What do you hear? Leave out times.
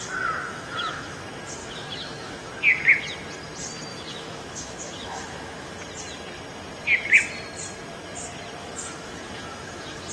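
Small birds chirping and calling.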